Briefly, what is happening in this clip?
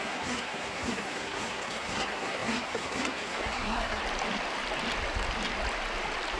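Leatherman multitool knife blade carving a notch into a grand fir stick: repeated short cutting and scraping strokes on the wood over a steady rushing background.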